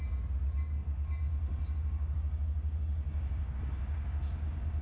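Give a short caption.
CSX diesel freight locomotives approaching and passing close at the head of a freight train, with a steady deep rumble throughout.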